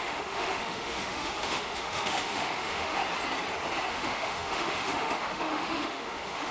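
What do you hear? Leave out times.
Indian Railways passenger coaches rolling past at speed: a steady rumble and clatter of steel wheels on the rails.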